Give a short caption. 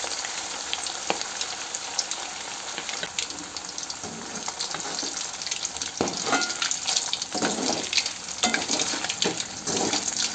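Masala-marinated quail pieces deep-frying in hot oil in a metal kadai: a steady crackling sizzle of many fine pops.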